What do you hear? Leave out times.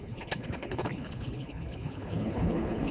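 Scattered small metal clicks and taps as bolts are handled and fitted at an electric scooter's rear wheel axle, with birds calling in the background.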